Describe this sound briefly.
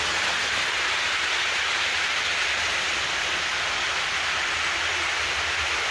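Model trains running on the layout.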